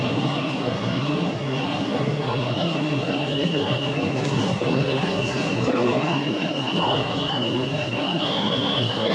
Myrtle Ave, Brooklyn, NY, USA - M Train, windy night
Sounds of wind inside the M train. Train announcements.
Leaving the train at Forest ave.
United States, 18 March 2022, 23:28